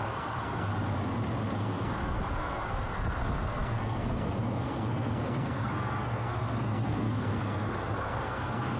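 Freight train of empty double-deck car-transporter wagons rolling past close by: a loud, steady rumble of steel wheels on the rails.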